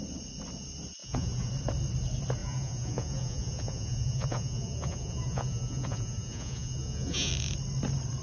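Crickets trilling steadily, over a low steady hum and faint scattered clicks.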